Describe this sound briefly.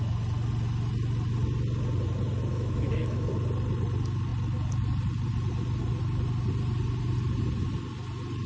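A motor vehicle's engine and road noise while driving.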